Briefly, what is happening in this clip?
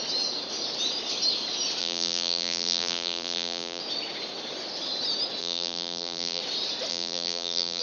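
A chorus of small songbirds, many short high chirps and trills overlapping without a break, over a steady faint hiss of outdoor ambience.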